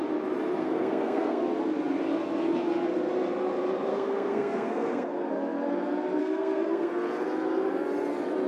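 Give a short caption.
Several superbike racing engines at high revs, overlapping, their pitch rising and falling as the bikes accelerate, shift and go past.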